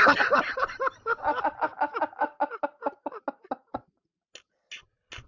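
A person laughing: a loud burst, then a long run of quick 'ha' pulses that gradually fade out over about four seconds, with a few faint clicks near the end.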